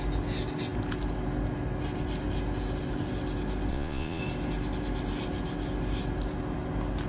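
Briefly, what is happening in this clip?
A colouring pencil scratching over paper in rapid back-and-forth shading strokes, a continuous rubbing scratch.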